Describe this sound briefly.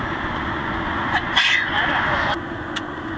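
Steady road and engine noise inside a moving car's cabin.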